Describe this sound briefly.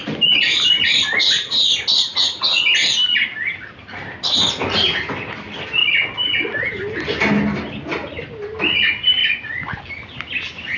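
Captive parrots (sun conures, lories and lorikeets) calling.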